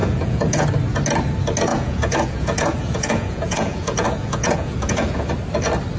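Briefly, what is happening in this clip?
Ratcheting wrench clicking in quick runs of ticks as a nut on a car's front suspension arm is turned, over a steady low hum.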